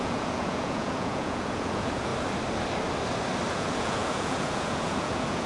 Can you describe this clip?
Soundscapes > Nature
1 min recording of the waves of the pacific ocean.
Ambience, Ambient, Water, Waves